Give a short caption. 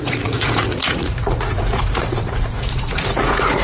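Cardboard packaging being handled as a cardboard insert is worked out of a toy box: scattered taps, rustles and scrapes.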